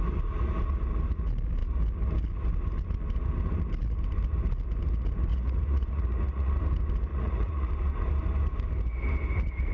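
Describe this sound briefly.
Wind rushing over an action camera's microphone on a fast road-bike descent: a steady, heavy low rumble.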